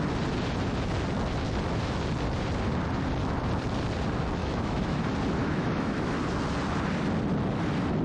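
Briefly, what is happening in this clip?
Yamaha R6 inline-four with an Akrapovič full exhaust pulling hard at highway speed. The engine note climbs slowly in pitch and is largely buried under heavy wind noise on the microphone.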